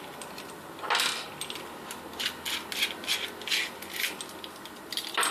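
Small metal parts of an aviation connector clicking and clinking as they are handled and set down on a workbench. A sharp knock at the start and another about a second in, then a run of light clicks, and a louder clack near the end.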